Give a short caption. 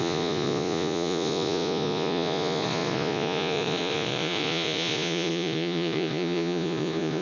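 A sport-class pulling tractor's diesel engine runs flat out under heavy load as it drags the weight sled.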